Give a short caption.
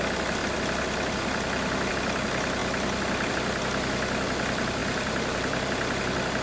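Kubota D1703 three-cylinder diesel engine idling steadily.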